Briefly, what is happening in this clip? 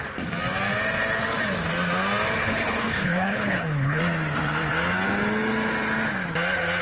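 Snowmobile engine running hard and revving up and down over and over.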